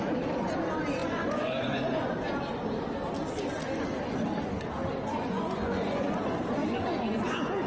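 Several people talking at once: overlapping chatter with no single clear voice.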